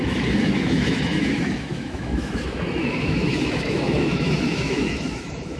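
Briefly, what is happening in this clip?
Freight train of tank wagons passing close at speed: wheels rumbling and clattering over the rail joints, the noise swelling and easing as the wagons go by. A high wheel squeal comes and goes over the rumble.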